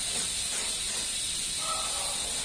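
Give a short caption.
Steady background hiss, with faint snips of scissors cutting through a sheet of craft foam.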